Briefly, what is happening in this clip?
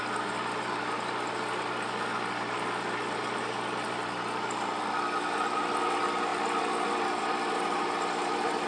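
Aquarium pumps and filters running with a steady hum, over water trickling and bubbling.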